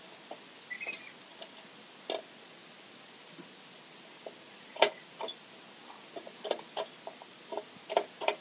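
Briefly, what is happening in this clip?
Blind rivets being handled and set with a hand pop-rivet gun on a sheet-metal panel: small metallic clicks and ticks from the rivets and the tool's jaws.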